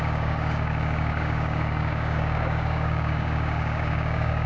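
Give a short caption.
Engine of a tracked solar pile driver running steadily at idle, with no hammer blows.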